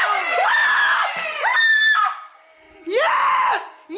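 Excited high-pitched screaming and yelling at a goal being scored. There is a short lull about two and a half seconds in, then more loud cries.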